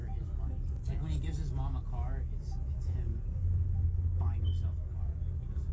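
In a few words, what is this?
motorboat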